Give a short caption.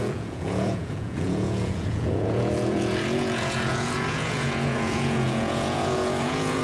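Mud-racing trucks' engines revving hard as they run through a mud pit, the pitch rising and falling with the throttle.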